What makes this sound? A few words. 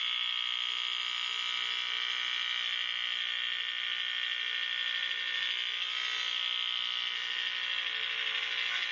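hair clippers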